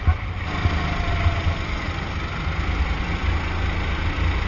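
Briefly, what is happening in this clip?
Go-kart heard from onboard while lapping.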